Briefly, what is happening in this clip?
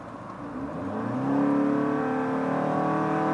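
Fiat 500 engine, breathing through a custom open intake into a Magnaflow exhaust, heard from inside the cabin: steady cruising road noise.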